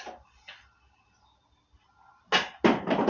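Handling noise as batteries are fitted into a Greenworks 80V electric lawn mower: a few light clicks, then after a short pause a dense run of rattling and knocking of plastic parts.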